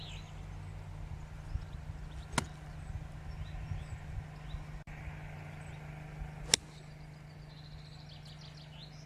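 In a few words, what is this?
golf shot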